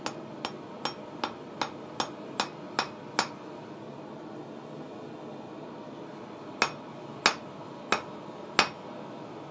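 Hand hammer striking a hot steel block on a small Acciaio anvil: a run of about eleven quick blows that grow harder, a pause of a few seconds, then four heavier, slower blows.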